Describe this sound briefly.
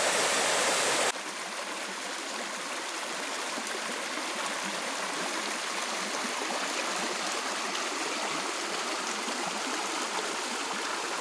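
Steady rushing of water from a small mountain waterfall.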